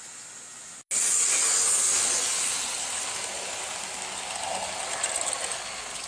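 HO scale model train cars rolling past close by, a noisy running rattle of wheels on track. It starts abruptly about half a second in, is loudest just after, then eases off, with a few light ticks near the end.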